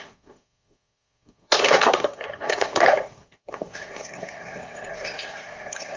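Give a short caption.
Water trickling from a toy kitchen sink's faucet.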